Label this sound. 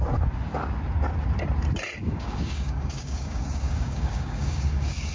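aluminium foil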